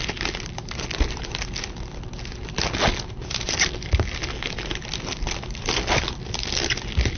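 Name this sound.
card wrappers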